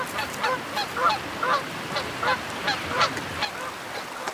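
Canada geese honking: a run of short honks, about two or three a second, that stops about three and a half seconds in.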